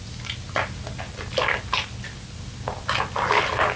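Wet, soapy hands rubbing together, working up bar-soap lather: faint squishing in several short bursts, the longest near the end.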